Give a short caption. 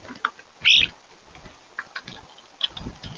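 European starlings feeding at a wire suet cage.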